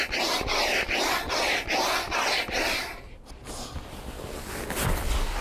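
Hand pump inflating an air awning's tubes, each stroke a whoosh of air at about two strokes a second. The strokes stop a little over two and a half seconds in, leaving a fainter hiss.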